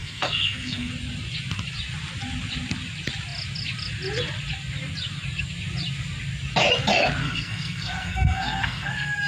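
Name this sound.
cough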